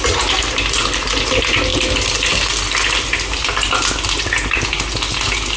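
Arancini deep-frying in hot seed oil: a steady sizzle thick with fine crackling pops.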